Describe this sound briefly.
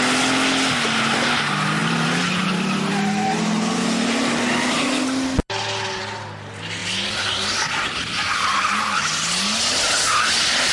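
Cars drifting: engines revving hard, pitch rising and falling as the throttle is worked, over continuous tyre squeal and scrub. The sound jumps abruptly at a few points as one car's pass gives way to another's.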